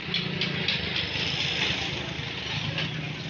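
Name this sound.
diesel engine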